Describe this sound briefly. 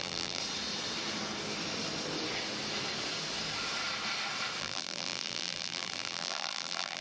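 Commercial steam cleaner's wand jetting steam over a car engine: a steady, unbroken hiss.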